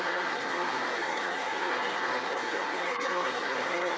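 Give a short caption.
Engine of the crane lifting the stone cross, running steadily at constant speed, with a steady whine over it.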